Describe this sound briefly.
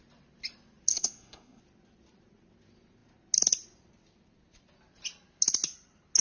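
Blue nuthatch (rambatan doraemon) giving its rapid-fire call: about seven short, very high, fast-pulsed trilled bursts.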